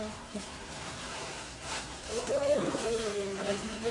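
Tissue paper rustling and crinkling as it is pulled out of a gift box, with a voice rising and falling briefly about two and a half seconds in.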